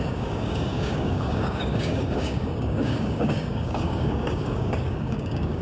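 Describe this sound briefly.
Double-stack intermodal well cars of a freight train rolling past: a steady rumble of steel wheels on rail, with faint scattered clicks.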